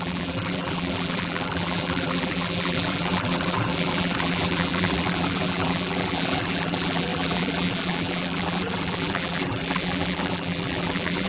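Plastic sorting machine running: a steady hum under a dense, even noise as plastic flakes stream out of its chute into a plastic crate.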